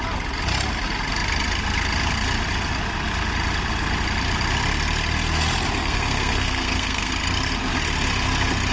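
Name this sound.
tractor engine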